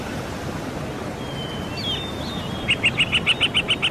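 Outdoor ambience with a steady hiss and scattered bird chirps, then a fast run of repeated chirps over the last second and a half. A rock band comes in loudly right at the end.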